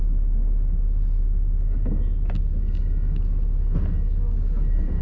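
London double-decker bus running, heard from on board: a steady low engine and road rumble with a few clicks and rattles past the middle.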